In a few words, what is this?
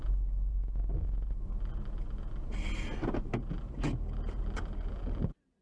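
car horn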